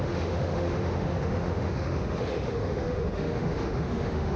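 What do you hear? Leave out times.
Yamaha R3's parallel-twin engine with a full aftermarket exhaust, running at highway speed with a steady engine note.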